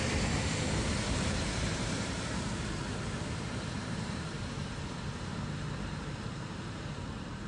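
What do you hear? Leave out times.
A road vehicle passing by.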